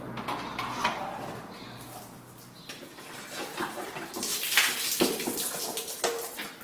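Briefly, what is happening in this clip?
A pony's mouth being rinsed with water squirted in from a syringe.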